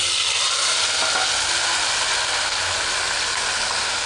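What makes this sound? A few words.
frying pan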